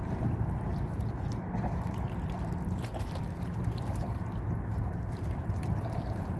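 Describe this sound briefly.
Small waves lapping and sloshing against a boat's hull on calm sea, with a steady low rumble underneath and light splashes throughout.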